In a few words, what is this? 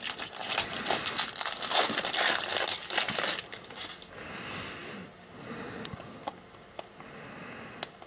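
foil wrapper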